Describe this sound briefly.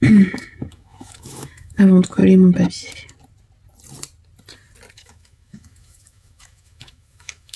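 Hands working a cardboard box, satin ribbon and double-sided tape: scattered rustles, scrapes and small clicks as the tape is peeled and the ribbon pressed onto the kraft board.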